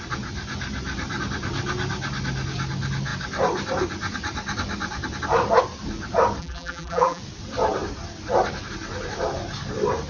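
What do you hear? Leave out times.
Pencil strokes scratching on paper.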